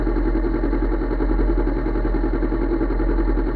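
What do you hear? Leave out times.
Motorcycle engine idling steadily at a standstill, an even drone with no revving.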